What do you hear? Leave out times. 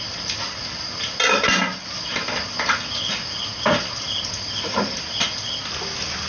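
Pots, pans and utensils clinking and knocking now and then as food is prepared.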